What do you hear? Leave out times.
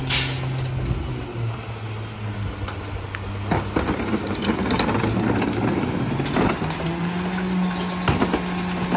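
Old CCC-chassis McNeilus rear-loader garbage truck running at idle.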